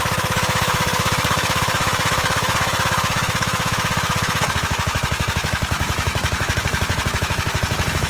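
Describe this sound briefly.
1959 Gravely Model L walk-behind tractor's single-cylinder engine running steadily with a fast, even chug.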